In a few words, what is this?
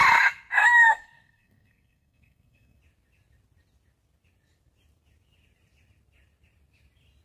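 rooster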